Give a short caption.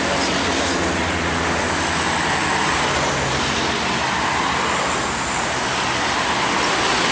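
Road traffic on a hill climb: a coach bus's diesel engine pulling uphill among trucks, cars and motorbikes.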